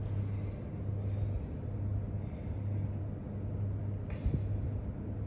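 A steady low hum in the room, with soft breaths close to the phone's microphone and a single light knock about four and a half seconds in.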